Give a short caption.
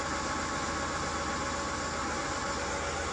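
Manure pump on a slurry tanker running steadily, engine-driven, as it sucks thick manure up from a barn cellar into the tank.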